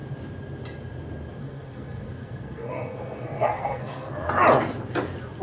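A man straining and grunting with effort while pulling on a pipe wrench to break loose a rusted-in fitting on a small engine's cylinder head. A steady low hum runs underneath, the effort sounds come in the second half, and an "Oh" ends it.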